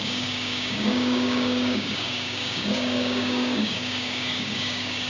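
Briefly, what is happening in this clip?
Desktop computer running.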